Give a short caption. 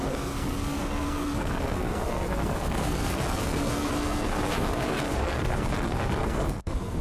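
Motorcycle on the move in road traffic: the engine runs with a low hum that rises slightly in pitch at times, under wind rushing across the microphone.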